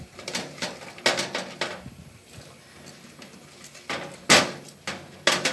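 Cauliflower florets dropped by hand into a glass pot of boiling soup: a series of separate plops and light knocks, the loudest about four and a half seconds in.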